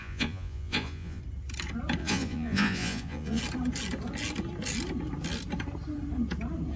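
Hand ratchet on a long socket extension tightening transmission mount bolts into a crossmember, clicking in repeated back-and-forth strokes, with one louder metal clank about two and a half seconds in.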